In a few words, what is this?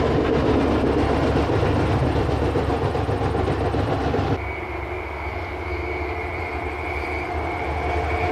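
train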